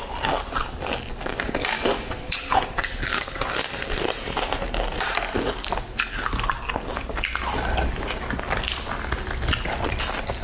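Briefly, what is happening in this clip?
Close-miked crunching bites and chewing of crispy battered fried chicken, with dense, irregular crackles of the coating breaking throughout.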